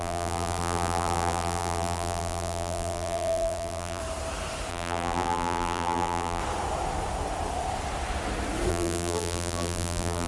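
Steady rumbling, rushing noise of storm wind and heavy seas against a container ship, heard from behind the bridge window, with a thin whistling tone drifting in and out.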